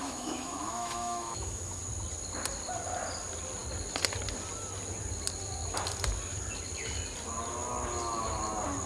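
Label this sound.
cow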